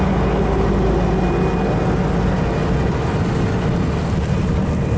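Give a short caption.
Tractor's diesel engine running steadily under load, pulling a manure injection toolbar through the field.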